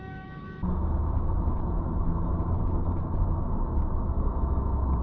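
Car driving, heard through a dashcam mic inside the cabin: loud, steady low road-and-engine rumble that starts abruptly about half a second in. Before it comes a quieter steady hum of several even tones.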